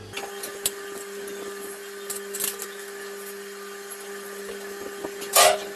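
Electric sewing machine running steadily as it stitches fabric, a constant motor hum with a few light clicks and one louder clack about five and a half seconds in.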